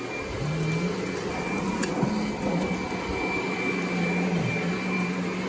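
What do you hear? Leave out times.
Kirby Sentria upright vacuum running on carpet: a steady motor hum with a high whine, the hum dipping briefly in pitch now and then.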